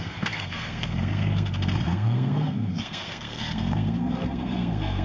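A rock-crawler buggy's engine revving up and falling back several times in short bursts of throttle as the truck climbs over boulders, settling to a steadier run near the end.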